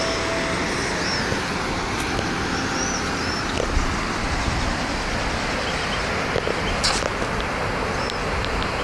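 Steady rushing outdoor noise with wind buffeting the microphone. A few short, high bird chirps come about two and a half seconds in and again near the end, along with small handling clicks.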